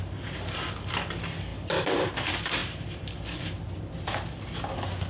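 Corrugated cardboard packaging crinkling and rustling as a potted plant is unwrapped from it, in scattered short crackles with a louder clatter about one and a half seconds in.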